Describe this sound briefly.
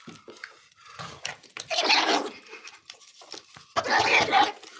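Cavalier King Charles spaniel choking on a treat, making harsh, ragged gasps as she fights for air, with clicks and knocks as she is handled.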